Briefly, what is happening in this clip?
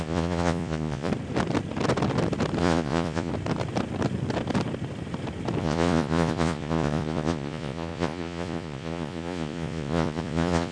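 Motorcycle riding at road speed.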